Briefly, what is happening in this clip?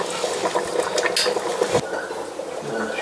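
Ginger, pineapple and grapefruit marmalade bubbling as it simmers in a pot on the stove.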